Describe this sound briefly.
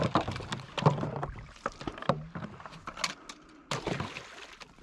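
Dry grass and reeds rustling and scraping against the camera as someone pushes through them on foot, with irregular crunches and knocks.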